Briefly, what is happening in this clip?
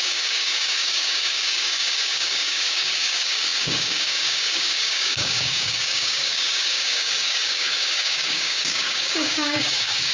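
Pork and garlic sizzling steadily in hot oil in a large nonstick frying pan, with a few light knocks.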